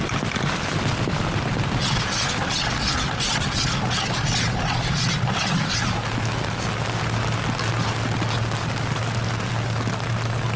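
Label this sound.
rain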